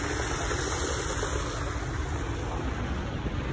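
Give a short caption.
Water spilling over a small stone cascade into a shallow stone-lined stream channel.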